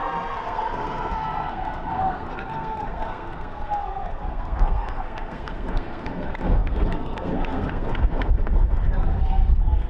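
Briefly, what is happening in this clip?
Shouting voices of players and sideline onlookers carrying across an outdoor soccer field.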